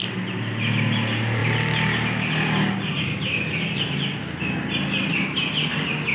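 Chicks peeping over and over, a quick run of short high chirps, several a second. A low hum sits underneath through the middle.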